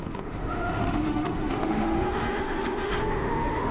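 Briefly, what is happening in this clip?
2012 Zero DS electric motorcycle riding and accelerating: its motor whine rises slowly and steadily in pitch as speed builds, over a steady rush of wind and road noise.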